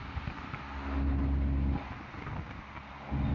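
Koppel air-conditioner outdoor unit running, its condenser fan blowing air steadily. A deep electrical hum comes in about half a second in, cuts out abruptly after about a second, and comes back near the end.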